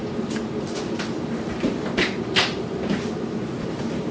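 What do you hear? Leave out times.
Butter-based garlic sauce simmering in a stainless steel frying pan, bubbling with scattered small pops and crackles, over a steady low hum.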